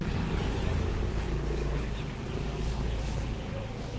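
Steady outdoor background noise with a low rumble and no single clear source, fading slightly toward the end.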